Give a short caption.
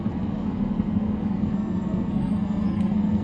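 Cummins ISL9 diesel engine of a 2011 NABI 40-SFW transit bus running at a steady, unchanging pace, heard from inside the bus as a continuous low hum.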